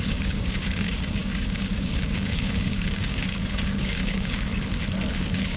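Steady wind rush on a bike-mounted action camera's microphone at about 24 mph, with the fine crackle of bicycle tyres rolling over gravel.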